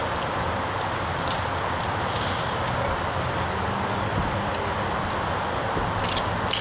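A disc landing in a metal disc golf basket, a short loud metallic jangle of the chains about six and a half seconds in, over steady outdoor background noise.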